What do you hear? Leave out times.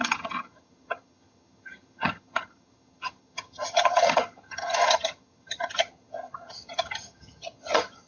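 Sharp plastic clicks and clatters as a toy stand mixer is handled and AA batteries are pushed into its battery compartment.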